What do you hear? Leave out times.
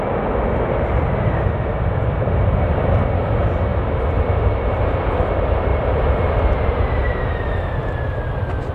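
Jet airliner's engines running at take-off thrust as it climbs past, a loud steady rush.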